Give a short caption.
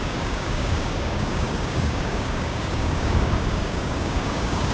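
Ocean surf breaking on a rocky shore.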